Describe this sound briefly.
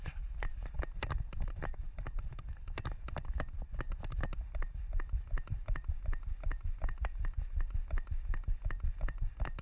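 Body-mounted camera on a walking dog: steady low rumble of the harness and housing rubbing and shaking with the dog's movement.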